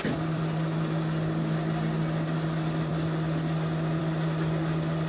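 Z-axis stepper motors of a RepRap Prusa Mendel 3D printer running, turning the threaded Z rods to lower the X-axis carriage and extruder. A steady, even hum starts just after the beginning and cuts off just before the end.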